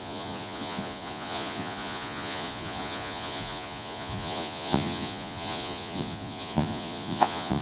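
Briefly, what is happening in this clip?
Ground firework fountain burning with a steady hiss of sparks, broken by scattered sharp crackling pops from its crackle stars, about eight of them.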